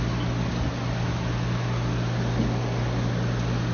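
Steady low hum with an even hiss over it, the running background of aquarium filters and air pumps.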